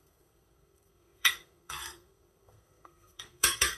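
A metal spoon clinking and scraping against a glass baking dish while spreading chocolate cream: one clink about one and a half seconds in, a short scrape, then a quick run of clinks near the end.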